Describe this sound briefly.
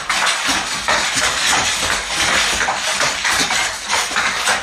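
Two dogs play-fighting on a hardwood floor, their claws scrabbling and clattering on the boards in quick, irregular strokes.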